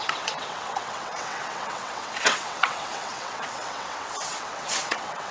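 Light clicks and knocks of hands working a serpentine belt onto the engine's pulleys, a few scattered taps with the sharpest two about two and two and a half seconds in, over a steady background hiss.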